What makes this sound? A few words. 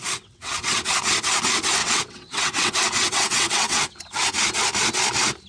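grater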